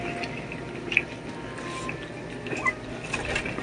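A cat chewing a dry treat: faint, scattered crunching clicks.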